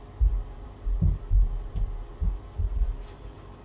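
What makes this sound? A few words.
table knocks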